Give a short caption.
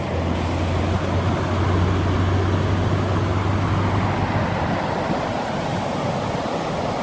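Shallow river rapids: water rushing and splashing over rocks in a steady, unbroken noise.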